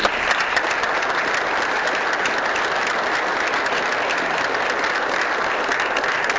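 Audience applauding, many hands clapping at a steady level, tailing off near the end.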